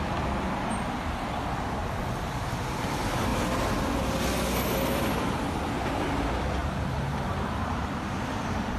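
Road traffic passing close by: a steady wash of car tyre and engine noise, with one vehicle growing louder as it goes past about four to five seconds in.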